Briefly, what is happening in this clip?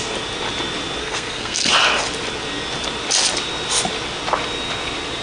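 A person slurping sauce-flavoured cup yakisoba noodles off chopsticks.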